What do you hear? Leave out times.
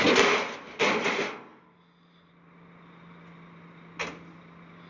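Rear loading ramp of an Ikiler livestock trailer being lowered.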